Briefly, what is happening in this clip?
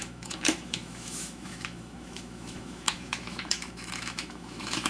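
Kitchen scissors snipping through bacon.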